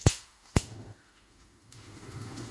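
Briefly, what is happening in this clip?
Food deep-frying in a pot of hot oil: a soft steady sizzle broken by about six sharp pops of spitting oil.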